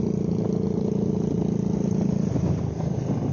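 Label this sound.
motorcycle engine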